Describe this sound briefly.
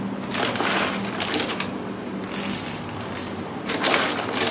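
A spoon tossing a dry puffed rice mix in a stainless steel bowl: irregular crisp rustling and crunching of the puffed rice, with the spoon knocking and scraping against the metal.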